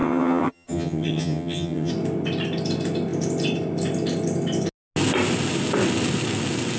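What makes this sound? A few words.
frying food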